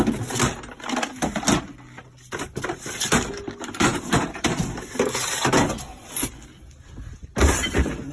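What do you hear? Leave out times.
Hard plastic tool cases being shifted and handled on a shelf, with irregular knocks and clattering.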